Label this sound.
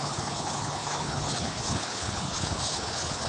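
insect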